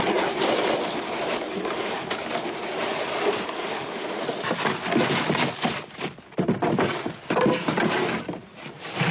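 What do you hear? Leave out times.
Wooden boards and boxes being shifted and knocked about in a snowy woodpile or shed.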